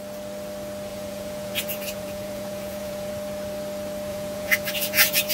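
Near-quiet room with a steady faint hum, broken by a few light scratchy rustles from handling a battery pack: once about two seconds in and a quick cluster near the end.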